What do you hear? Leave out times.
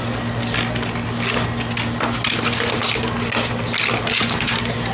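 Pit bull licking and eating nacho cheese from a plastic bowl: rapid, irregular wet smacks and licks, with the bowl now and then knocking.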